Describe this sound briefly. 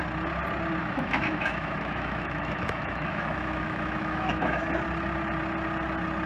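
2005 New Holland backhoe loader's diesel engine running steadily while the loader arms bring the front bucket down, its pitch stepping up and down slightly a few times.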